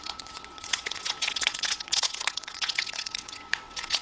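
Plastic snack wrapper crinkling and crackling as fingers pick and pull at its sealed seam, the packaging refusing to open.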